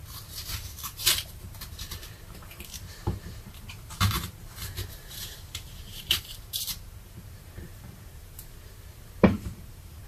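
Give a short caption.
Spoon scraping the seeds and flesh out of a halved zucchini against a plastic cutting board: faint, short, irregular scraping and tearing strokes.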